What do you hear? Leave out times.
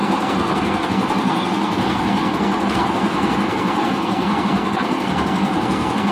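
Lift-type concrete mixer machine running steadily with a continuous mechanical drone, and a few faint clicks and scrapes over it.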